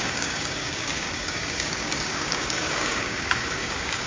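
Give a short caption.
HO-scale model streetcars running on a layout under live overhead wire: a steady crackle from wheels on the rails and trolley poles sliding along the wire, with many small clicks.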